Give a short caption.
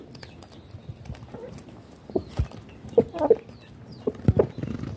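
Domestic hens and a rooster clucking in short, soft calls while pecking at bread crumbs on hard dirt, the pecks heard as quick taps among the calls.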